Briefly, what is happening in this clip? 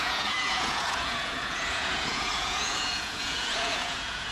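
Brushless electric RC cars driven hard: several motor whines overlap, their pitch rising and falling again and again as the cars speed up and slow down, over a steady hiss.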